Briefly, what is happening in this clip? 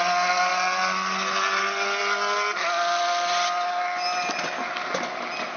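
IndyCar race-car engine running at high revs.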